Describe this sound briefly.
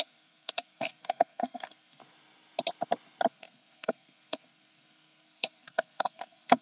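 Computer mouse and keyboard clicking in irregular clusters of short, sharp clicks.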